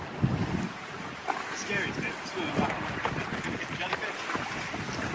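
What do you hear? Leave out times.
Wind buffeting the microphone over choppy sea water sloshing and slapping, in uneven gusts and splashes.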